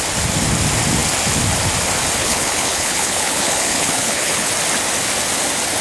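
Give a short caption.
Flash floodwater rushing down a desert wash: a steady, even rush of running water.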